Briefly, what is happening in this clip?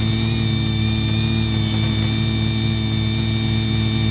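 Quadcopter's electric motors and propellers spinning with a loud, steady whirring hum that holds one pitch throughout, heard close up from a camera mounted on the quadcopter's frame.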